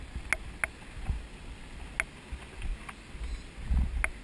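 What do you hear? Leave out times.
Mountain bike rolling over a rough dirt forest road: a low rumble of tyres and wind, broken by five sharp clacks as the bike jolts over bumps.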